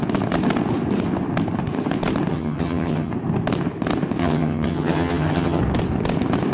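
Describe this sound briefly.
Fireworks display.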